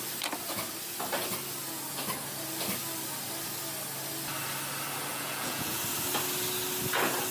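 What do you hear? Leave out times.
Pencil scratching marking lines along rough wood, with light taps of a square set down on the boards, over a steady hiss and low hum.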